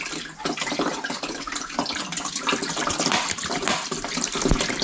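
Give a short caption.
Water being poured into the water tank of a portable evaporative air cooler, a steady splashing trickle.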